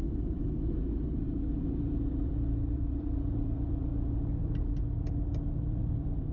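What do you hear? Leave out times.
The Evektor EV97 Eurostar light aircraft's piston engine runs steadily at taxi idle with its propeller turning, heard from inside the cockpit as a low drone.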